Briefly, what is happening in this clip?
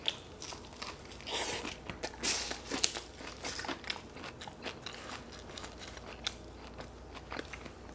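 Close-miked eating of crispy fried Buffalo chicken wings and pepperoni pizza: irregular crunching bites and wet chewing.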